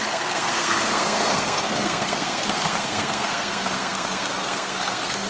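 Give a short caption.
Three-rail O-gauge model train running past close by: a steady rumble of wheels on the tinplate track with a faint low motor hum.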